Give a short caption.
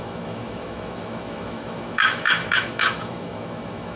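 Metal screwdriver tip tapping on the engine casing of a 1:12 scale diecast Kawasaki Ninja H2R model. Sharp light clicks come in quick clusters, about fifteen in all.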